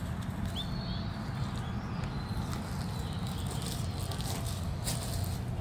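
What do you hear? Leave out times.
Footsteps crackling on dry leaf litter over a steady low rumble, with a few faint high chirps.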